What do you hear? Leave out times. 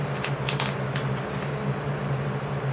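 Steady low background hum.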